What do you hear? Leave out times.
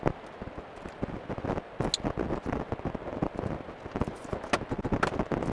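Irregular handling noise: scattered clicks, knocks and rustling as an electric unicycle and its packaging are handled.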